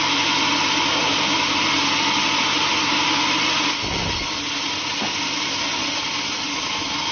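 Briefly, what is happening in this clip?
Band sawmill running with its blade cutting through a teak log: a loud, steady sawing noise over the machine's low hum, which changes in tone a few times.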